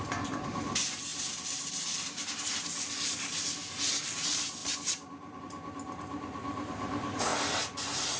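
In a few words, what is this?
hiss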